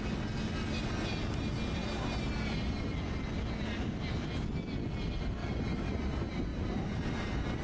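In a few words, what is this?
machinery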